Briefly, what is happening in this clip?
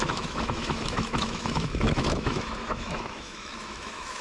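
Mountain bike descending a dry dirt trail: wind rushing over the camera microphone, tyres rolling on dirt and gravel, and a steady stream of clicks and rattles from the bike.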